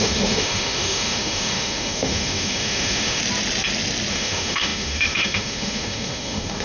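Diced tomatoes, carrot and garlic sizzling in olive oil in a non-stick pan, a steady hiss. A few light clicks of a wooden spatula against the pan come in the middle as the mixture is stirred.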